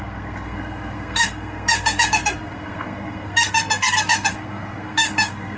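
Squeaky plush dog toy squeezed by hand, giving short runs of brief squeaks all at the same pitch, several runs in a row.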